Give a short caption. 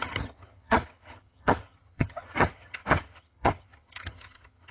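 Cut wooden poles knocking against each other as they are pushed together into a bundle, a run of about half a dozen sharp knocks in quick succession. Crackling and rustling of a strip of leaf fibre as the bundle is tied.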